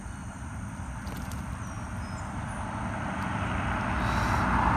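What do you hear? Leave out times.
A road vehicle passing.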